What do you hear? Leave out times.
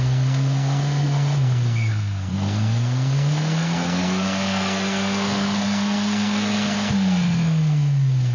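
Suzuki Vitara 4x4 driving through deep mud, its engine revving hard and dropping back several times as the driver works the throttle. The tyres churn and spray mud, which gives a steady hiss under the engine.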